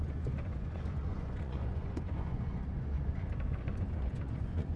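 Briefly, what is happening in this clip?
Steady low road rumble inside a car driving over a broken, potholed asphalt road, with scattered knocks and rattles from the bumps.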